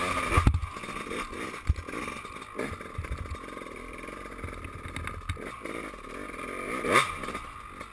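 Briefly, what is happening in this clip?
Dirt bike engine revving up and falling back again and again as it is ridden hard, heard from a helmet-mounted camera.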